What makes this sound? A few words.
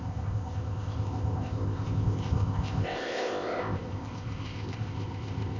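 train horn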